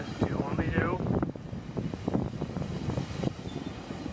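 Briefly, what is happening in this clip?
GO Transit bilevel passenger coaches rolling past close by, a steady rumble with the wheels clattering over the rails throughout.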